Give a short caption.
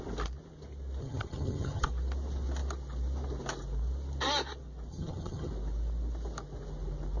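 Off-road vehicle driving slowly over a rough dirt trail: a steady low engine rumble with a few sharp knocks from the rig.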